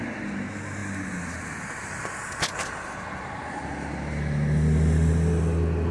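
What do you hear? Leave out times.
Road traffic running nearby.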